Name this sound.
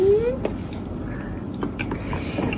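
vocal call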